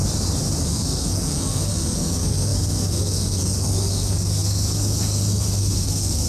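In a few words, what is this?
insects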